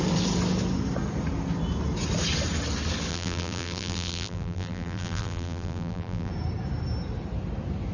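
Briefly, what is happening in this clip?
Water poured from a cup over a leaf-spring steel billhook blade and splashing into a metal pot.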